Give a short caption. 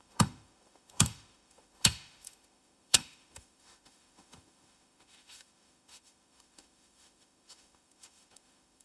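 Hatchet chopping wood on a stump chopping block.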